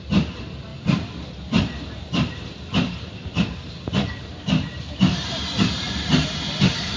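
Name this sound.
steam locomotive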